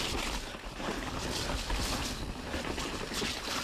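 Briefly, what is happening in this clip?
Wind buffeting the microphone of a mountain bike ridden down a rough dirt trail, with tyre noise and scattered knocks and rattles from the bike over bumps.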